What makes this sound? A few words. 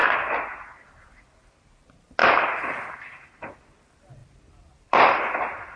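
gunshot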